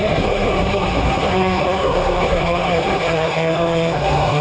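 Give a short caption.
Yamaha 100cc two-stroke kart engine at racing speed, heard onboard.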